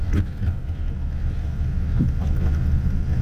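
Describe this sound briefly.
Road noise inside a moving coach bus: a steady low rumble from the tyres and engine, with a few faint clicks and rattles.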